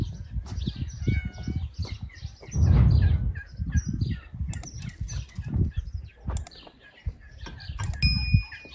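Birds chirping over and over with short, high, quick notes, among scattered low thuds. A louder brief rustle comes about two and a half seconds in, and a clear high whistled note near the end.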